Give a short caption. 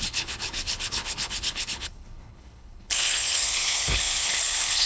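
Quick, even back-and-forth strokes of sanding on the steel blade of a pair of tailor's shears, resurfacing it to take out pits and discoloration.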